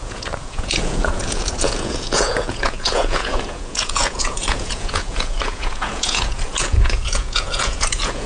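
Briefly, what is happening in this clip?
Close-miked eating of braised whole shrimp: crunching through the shells and chewing, with many sharp crunches throughout.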